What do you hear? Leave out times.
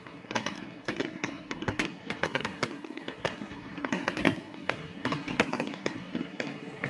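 Fireworks display.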